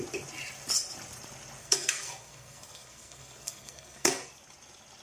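Metal spoon stirring chicken curry in a pot, scraping and knocking against the pot a handful of times over a low sizzle of the curry cooking. The loudest knock comes about four seconds in.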